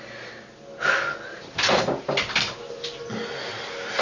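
A person getting up out of a bathtub in a small bathroom: a breathy sound about a second in, then several sharp knocks and bumps.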